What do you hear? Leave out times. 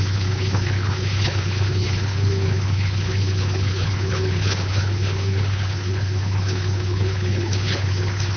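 Concrete pump truck's engine running steadily with a low drone and a faint wavering whine above it. A few sharp knocks from shovels and rakes working the wet concrete over the rebar.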